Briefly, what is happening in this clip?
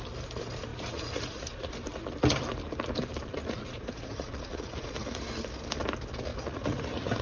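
A spoon stirring a thick cream-cheese and sour-cream dip mixture in a heated skillet, with a few knocks of the spoon against the pan.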